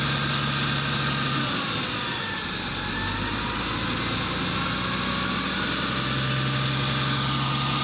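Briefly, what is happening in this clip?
Heavy truck's engine pulling slowly under load.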